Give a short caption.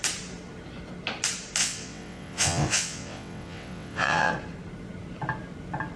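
Kitchen clatter.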